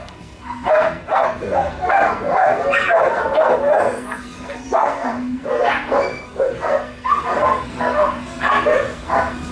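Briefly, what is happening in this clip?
Kennelled shelter dogs barking and yipping.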